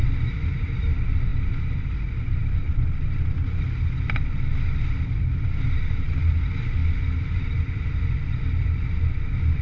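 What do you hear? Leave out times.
Steady low rumble of road and wind noise from a camera riding on a vehicle moving along a paved road, with a few faint clicks.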